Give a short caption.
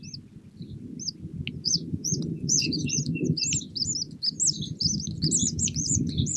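House finch nestlings begging.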